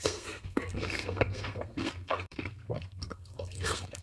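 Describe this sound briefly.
Close-miked crunching and chewing as fried chicken covered in cheese sauce is bitten and eaten, with many irregular crackly crunches.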